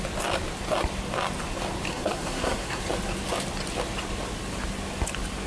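A person gulping water, with a soft swallowing click about twice a second that thins out after the first few seconds.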